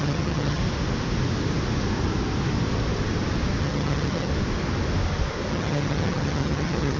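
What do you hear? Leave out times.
Floodwater pouring down a cave shaft: a loud, steady rushing of falling water, the stream in spate.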